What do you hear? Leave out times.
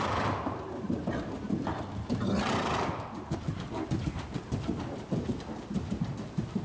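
Morgan gelding's hooves thudding in the sand footing of an indoor arena at the canter.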